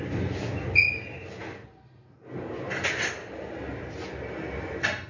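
A tall refrigerator being dragged across the floor in two pushes, a scraping rumble that breaks off briefly about one and a half seconds in. There is a short ringing clink about half a second in and a knock near the end.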